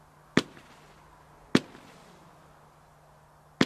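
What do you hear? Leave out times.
Lesli 'Böser Hund' consumer firework battery (cake) firing.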